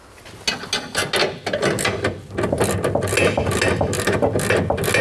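Hand socket ratchet clicking as it runs down a bolt clamping a hitch cross member to its center section, while a second wrench holds the nut. The clicks start about a second in, sparse at first, and come quick and steady from about halfway.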